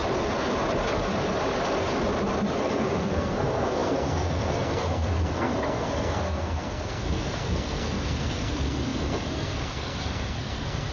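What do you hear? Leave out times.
750 mm narrow-gauge railway carriage rolling along the track: a steady rumble and clatter of wheels on rails with some wheel squeal.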